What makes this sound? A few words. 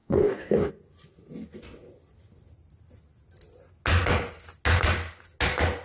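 cake tin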